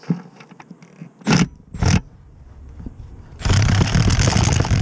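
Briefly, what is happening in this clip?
Metal tools clinking, knocking and scraping during work under a car.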